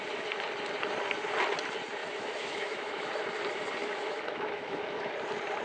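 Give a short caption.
Gravel-bike tyres rolling fast downhill over a dirt road, a steady rumbling hiss mixed with wind noise, with scattered sharp clicks and ticks from the bike and road.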